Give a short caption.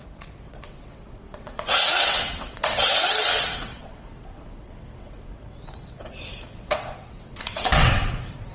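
Handling noise from a Makita cordless band saw being turned over and set down on a metal table.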